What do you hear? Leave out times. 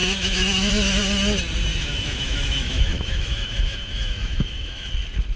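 Two-stroke KTM 125 SX motocross bike engine revving up and falling back again and again as it shifts gears, with wind rushing on the microphone.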